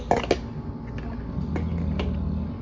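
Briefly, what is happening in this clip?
A metal spoon clinking against a jar of minced garlic and a stainless steel bowl as garlic is scooped onto raw chicken thighs: several scattered light clicks over a low steady hum.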